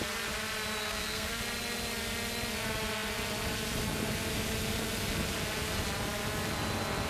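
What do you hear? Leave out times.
3DR Solo quadcopter's four motors and propellers whirring in flight: a steady hum of several tones whose pitches shift slightly up and down, with a thin high whine above.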